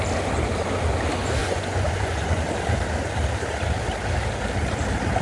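Steady rush of flowing river water, with a low even rumble underneath.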